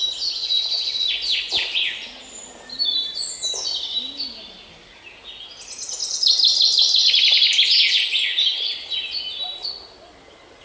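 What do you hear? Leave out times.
Birdsong.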